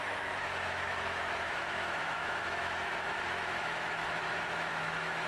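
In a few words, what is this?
motorcycle engine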